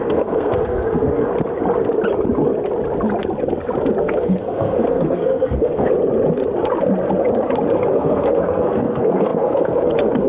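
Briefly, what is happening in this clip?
Underwater sound picked up by a submerged camera: a steady muffled rush of water with many faint crackling clicks.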